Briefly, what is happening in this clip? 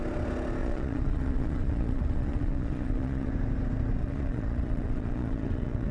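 Kawasaki KLR650's single-cylinder four-stroke engine, fitted with a Lexx aftermarket exhaust, running under way from the saddle.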